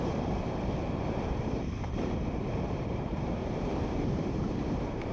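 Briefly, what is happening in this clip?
Steady wind rush on a helmet-mounted camera's microphone during a fast downhill ski run, mixed with skis scraping over groomed snow.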